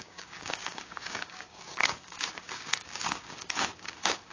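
Yellow padded mailer envelope being torn and pulled open by hand: paper ripping and crinkling in irregular bursts.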